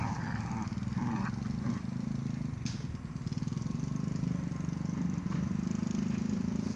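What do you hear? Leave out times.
Dogs growling in rough play, a low, rough, continuous rumble.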